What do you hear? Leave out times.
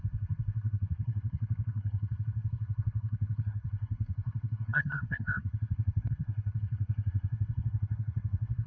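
A steady low drone with an even pulse, like an engine running. Over it come two short clusters of quick rising shepherd's whistle notes, commands to a working sheepdog.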